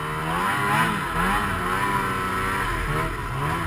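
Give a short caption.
A Ski-Doo GSX 500SS snowmobile's two-stroke engine revving hard as it drives through deep snow.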